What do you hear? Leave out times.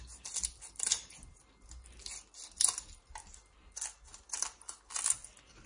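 Kitchen scissors cutting through a raw whole chicken along the backbone to spatchcock it: a dozen or so short, crisp snips at uneven intervals.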